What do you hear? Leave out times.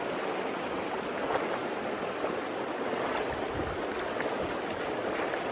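Shallow river water flowing steadily, with a few small splashes as a hand feels among the stones under the water.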